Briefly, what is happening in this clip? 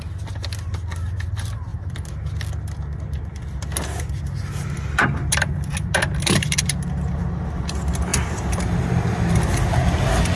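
Hand tools and metal parts clinking and rattling in a car's engine bay.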